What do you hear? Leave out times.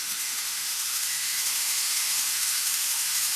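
N gauge model of the JR Kyushu 800-1000 series Shinkansen running along its track close by: a high, hissing rattle of wheels on rail with a faint motor whine.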